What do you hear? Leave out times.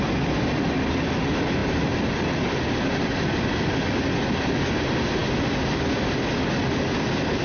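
Mixed freight train of tank cars, boxcars and covered hoppers rolling past: a steady, unbroken sound of steel wheels running on the rails.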